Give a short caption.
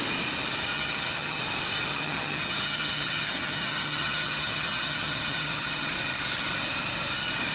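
Automatic palletizing machinery running: a steady mechanical hum with several high whining tones, broken by occasional sharp clicks and knocks as the overhead gripper handles the metal paint pails.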